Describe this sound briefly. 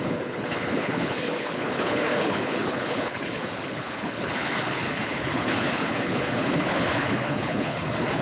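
Intermodal freight train of double-stacked containers and trailers on well cars rolling past: a steady rumble of steel wheels on the rails, with repeated clacking over rail joints and brief high wheel squeals.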